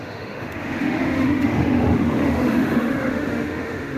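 A vehicle passing by, its noise swelling about a second in and fading away toward the end.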